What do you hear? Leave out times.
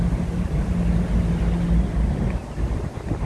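Wind blowing on a phone's microphone, a rumbling haze.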